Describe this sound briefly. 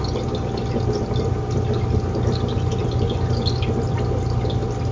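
Aquarium filter running: faint water trickling and dripping, with many small scattered drips over a steady low pump hum.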